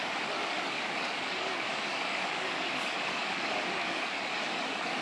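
Shallow rocky river rushing steadily over small cascades and rapids, an even hiss of flowing water.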